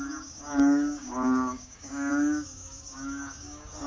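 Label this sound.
frog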